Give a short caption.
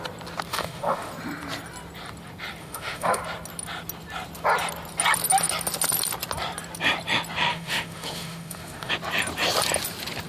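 Several dogs playing together, with short barks and yips scattered through.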